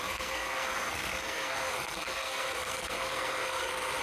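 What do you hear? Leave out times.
An electric motor running steadily with a hum and whine.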